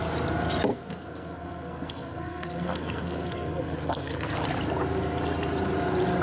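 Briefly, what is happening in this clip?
Water lapping and trickling against a wooden canoe's hull as it is paddled.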